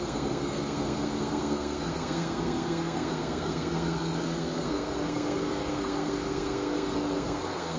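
Toyota 4S-FE 1.8-litre inline-four engine running at held speeds on a test stand, raised in steps from about 2000 to 2500 to 3000 rpm, the pitch going up at each step. The sound fades out near the end.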